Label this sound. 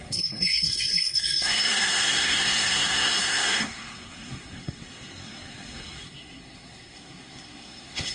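steam locomotive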